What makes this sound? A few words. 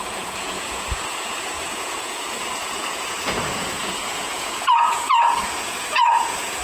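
insects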